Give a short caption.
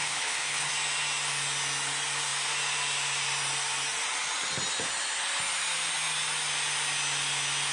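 Handheld angle grinder running against the rusted, pitted steel of a hatchet head, grinding off rust with a steady whine and a bright hiss of disc on metal.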